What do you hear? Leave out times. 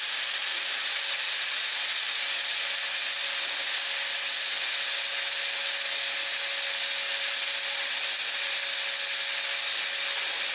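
Steady hiss of compressed air blowing through the cutting nozzles of a twin-head laser cutter as it cuts a wooden board.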